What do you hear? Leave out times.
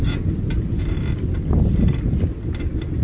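Wind rumbling on the microphone of a moving bicycle, with rattling and ticking from the bike throughout.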